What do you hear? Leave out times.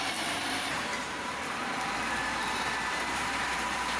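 Steady outdoor vehicle and machinery rumble.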